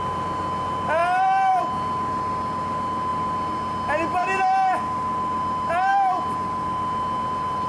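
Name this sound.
groan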